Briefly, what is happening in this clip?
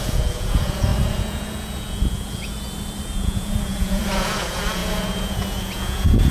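Multirotor drone's motors buzzing overhead, the pitch wavering as the throttle changes.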